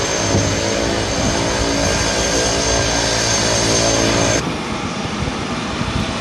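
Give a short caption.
Engines of a small twin-engine turboprop plane running.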